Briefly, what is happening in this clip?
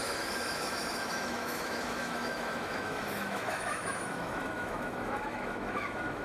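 London Underground Northern Line train (1995 Tube Stock) running into the platform and braking to a stop.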